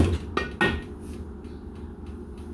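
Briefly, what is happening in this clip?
Aluminium pressure cooker lid being worked loose and lifted off the pot: a string of metal knocks and clanks.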